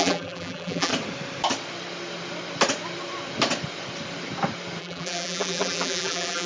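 Steel pipe clamps clicking and knocking, about six sharp metallic strikes roughly a second apart, as the clamp jaws are slid along the pipes and tightened onto a wooden table frame. A steady hiss comes in about four and a half seconds in.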